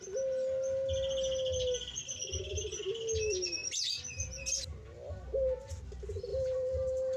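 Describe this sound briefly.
Puter pelung dove (a long-cooing Barbary dove) cooing.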